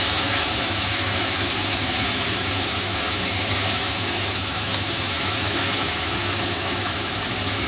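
Tomato-onion masala with added spices sizzling steadily in hot oil in a frying pan as it is stirred with a spatula. The hiss cuts out briefly near the end.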